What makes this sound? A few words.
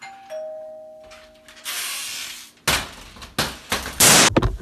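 doorbell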